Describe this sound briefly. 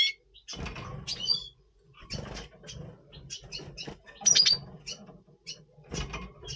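Red siskins calling in breeding mood: a run of short, high chirps with a few quick twittering phrases, among soft knocks and rustles of birds moving about the cage.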